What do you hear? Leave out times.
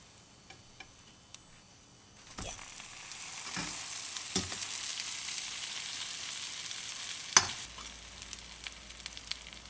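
Buttered sandwiches sizzling as they fry in a hot nonstick frying pan at medium heat.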